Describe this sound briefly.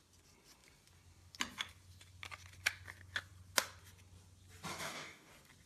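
Irregular sharp plastic clicks, snaps and rustles of a handheld plastic air-lighter's battery compartment being opened and batteries being fitted by hand.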